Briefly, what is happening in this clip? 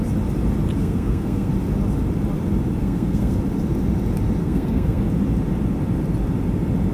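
Steady cabin noise inside a Boeing 757-200 on its landing approach: a low, even roar of the jet engines and the air rushing past the fuselage.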